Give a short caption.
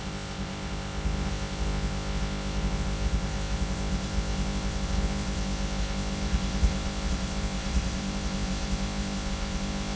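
Steady electrical mains hum with a buzzy row of overtones and a faint hiss, unchanging throughout.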